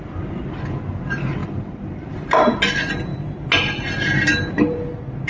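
A steel spatula clinking and scraping against a black iron pan as fried raw-banana slices are lifted out. After a quiet start come two sharp clinks about a second apart, then a few lighter knocks.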